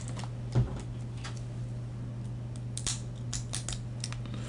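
A few sharp clicks and taps of small objects being handled on a tabletop, one early and a cluster about three to four seconds in, over a steady low electrical hum.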